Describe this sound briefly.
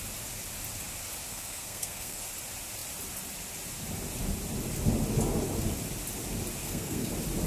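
Steady rain with scattered sharp drop ticks.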